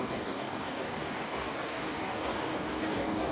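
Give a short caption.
Running noise heard inside a chopper-controlled Toei 10-000 series subway car travelling through a tunnel: a steady rumble of wheels on rail with clickety-clack over the rail joints.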